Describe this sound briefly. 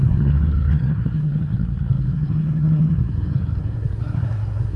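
Harley-Davidson Street 500's liquid-cooled V-twin running at low speed as the motorcycle creeps forward.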